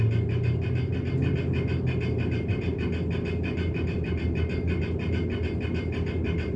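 Steady machine hum with a fast, even pulsing, unchanging throughout.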